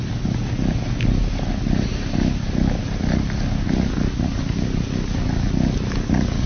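Kitten purring: a faint, steady low rumble.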